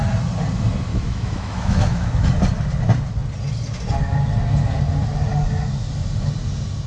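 Vintage wooden electric tram running along street rails: a steady low rumble, with a few sharp clacks of the wheels about two to three seconds in.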